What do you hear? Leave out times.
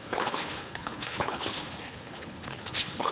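Tennis rally on a hard court.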